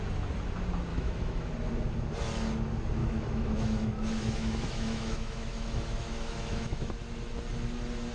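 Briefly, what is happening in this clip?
BMW E30 race car's M20 inline-six, heard from inside the cabin, pulling hard under acceleration.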